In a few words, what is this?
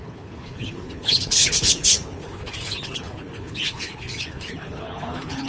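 budgerigar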